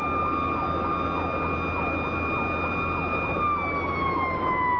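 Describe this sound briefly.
Fire engine's siren heard from the cab.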